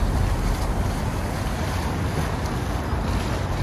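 Wind rumbling steadily on the microphone over open river-water ambience.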